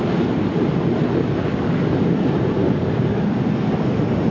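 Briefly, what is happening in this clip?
Jet blast from an airliner taking off.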